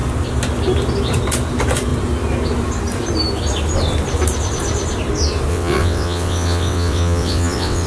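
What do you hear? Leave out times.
Small birds chirping repeatedly with short, quick falling calls, over a steady low rumble.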